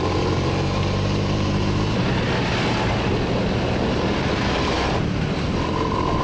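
Honda automatic scooter's single-cylinder engine running steadily at cruising speed, with wind rushing over the microphone that swells in the middle.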